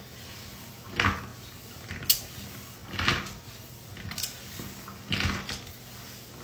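Hand crushing and sweeping dry powdery crumbles against a ceramic bowl: a soft, gritty crunch with each pass, about once a second. One sharper click comes near the middle.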